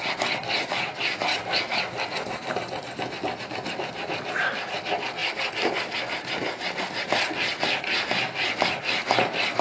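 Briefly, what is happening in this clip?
An 80 mm Japanese plane blade in a wheeled honing guide, rubbed back and forth on a wet 500-grit water stone in steady, repeated grinding strokes as the bevel is worked to raise a burr.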